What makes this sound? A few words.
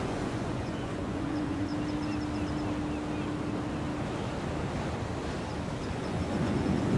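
ocean waves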